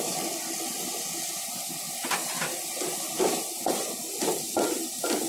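Wooden spatula scraping and knocking against a metal cooking pot as green peas are stirred into a simmering masala, over a steady hiss. The knocks come irregularly from about halfway through, the sharpest a little past the middle.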